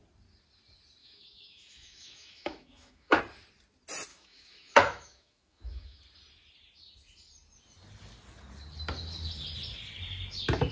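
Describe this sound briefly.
Hollow bamboo tubes knocking and clicking as they are handled and set down on a wooden workbench.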